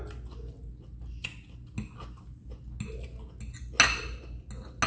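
Metal fork clinking and scraping against a ceramic plate while picking up food: several sharp clinks, the loudest two about four and five seconds in.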